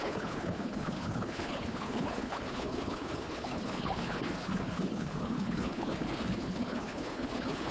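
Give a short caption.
Stream water rushing and splashing over rocks: a steady wash of water noise.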